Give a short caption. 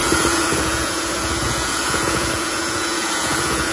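Cuisinart electric hand mixer switching on and running steadily at medium speed, its beaters whirring through cake batter in a stainless steel bowl, with an even motor hum.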